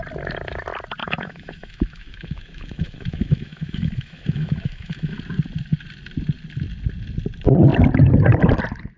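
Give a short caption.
Seawater sloshing and gurgling around a camera moving just under and through the sea surface, with bubbling. It comes and goes unevenly.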